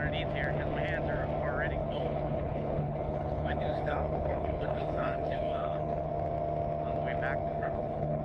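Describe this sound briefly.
Benelli TRK 502's parallel-twin engine and exhaust running at a steady cruise, a constant engine drone that holds one pitch throughout, under wind noise on the microphone.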